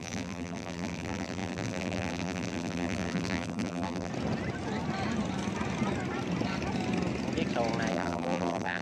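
Small boat motors of võ lãi longtail boats running with a steady drone across the river. People's voices come through loudly near the end.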